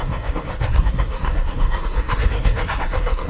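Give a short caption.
Steam locomotive working a train, its rapid rhythmic exhaust beat growing louder as it approaches.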